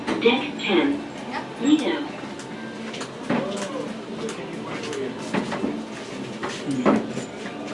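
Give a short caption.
Glass passenger elevator running as the car descends, a steady low hum of the ride.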